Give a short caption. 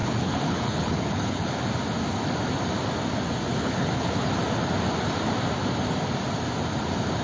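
Floodwater pouring through a dam's open spillway gates and crashing down the spillway face: a loud, steady rushing noise.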